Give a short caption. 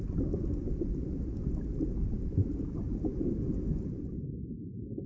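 A deep, steady rumbling noise.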